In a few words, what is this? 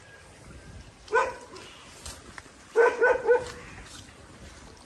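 dog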